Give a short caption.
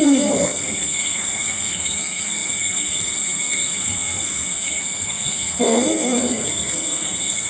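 Steady high-pitched drone of crickets.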